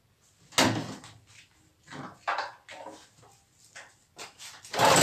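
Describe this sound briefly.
Zunder Professional three-phase petrol generator: a few clicks and knocks.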